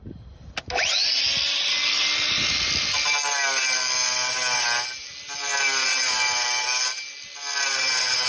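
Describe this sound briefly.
Angle grinder grinding a recess into a concrete roof tile to clear a solar panel roof anchor.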